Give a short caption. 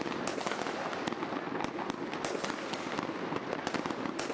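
Many fireworks going off at once.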